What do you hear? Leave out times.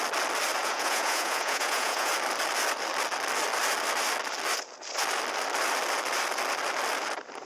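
Wind buffeting a helmet-mounted camera microphone on a motorcycle at road speed.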